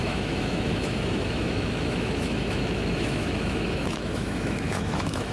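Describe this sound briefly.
Steady low rumble and hiss like idling vehicle engines.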